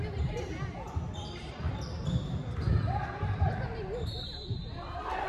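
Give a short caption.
A basketball bouncing on a hardwood gym floor during play, with players' and spectators' voices calling out in the echoing gym.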